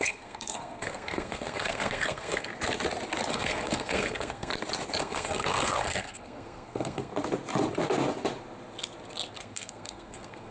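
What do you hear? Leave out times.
Cardboard packaging scraping, rustling and crinkling as a wooden toy train is worked out of its box, with small clicks and knocks.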